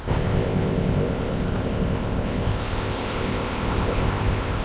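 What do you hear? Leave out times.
Rushing wind on the microphone mixed with water noise, growing steadily louder.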